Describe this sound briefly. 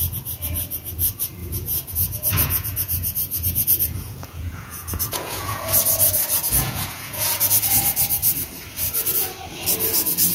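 Graphite pencil shading on paper in rapid back-and-forth strokes, faint.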